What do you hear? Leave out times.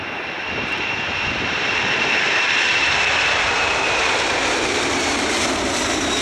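Boeing 747-400's four turbofan engines at takeoff thrust as the jet lifts off and climbs past.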